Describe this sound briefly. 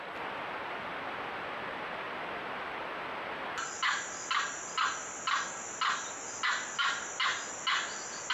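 Steady hiss.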